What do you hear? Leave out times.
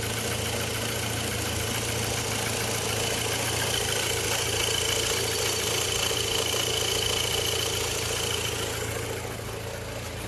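MK5 Golf GTI's 2.0-litre turbo four-cylinder idling, with the newly fitted electric radiator fan running as a steady drone of rushing air. The fan running is a good sign that the replaced cooling fan works.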